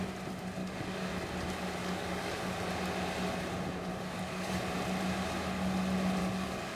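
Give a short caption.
Steady drone of farm diesel engines, a straddle grape harvester working the vine rows and a narrow vineyard tractor with trailer close by.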